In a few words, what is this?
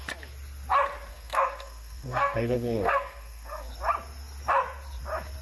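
dog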